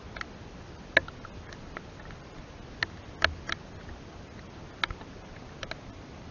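Light, irregular ticks and taps, about one or two a second, the sharpest near 1 and 3.5 seconds in, over a steady hiss.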